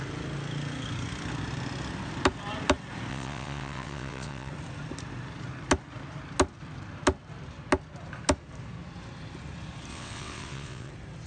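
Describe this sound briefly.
A knife chopping fish on a wooden chopping block.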